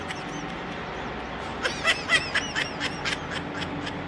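A person giggling: a run of short, high-pitched snickers about two seconds in, over a steady low background hum.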